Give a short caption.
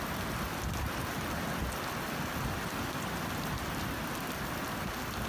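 Steady rain falling, mixed with the wash of waves breaking on the shore.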